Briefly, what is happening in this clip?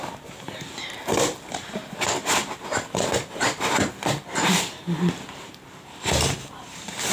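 Large scissors snipping and crunching through a taped cardboard parcel in short, irregular strokes, with the box rustling and knocking on the table. The thick, tape-wrapped cardboard is very hard to cut.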